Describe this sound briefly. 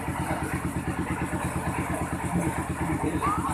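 A small engine running steadily at idle, a constant low drone with an even pulse, under faint, low voices.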